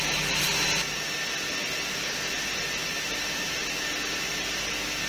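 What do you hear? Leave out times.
Industrial CNC door edge-forming machine running steadily: a continuous mechanical whir and hiss with a steady whine.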